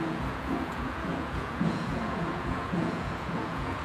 cologne, neumarkt, circus roncalli
soundmap: cologne/ nrw
neumarkt atmo während einer abendlichen vorstellung des circus roncalli
project: social ambiences/ listen to the people - in & outdoor nearfield recordings